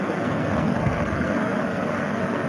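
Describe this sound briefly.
Steady low background hum and hiss with no distinct events: room noise picked up by the recording microphone.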